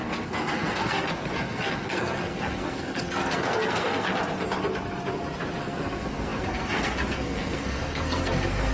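Hyundai crawler excavator's diesel engine running, with many metallic clanks and knocks and a louder one about three and a half seconds in. Near the end a deeper engine rumble swells.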